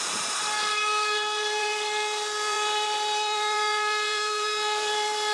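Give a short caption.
CNC router spindle whining at a steady high pitch as its bit carves a relief pattern into a wooden panel. Several times the whine breaks up into short rushes of cutting noise.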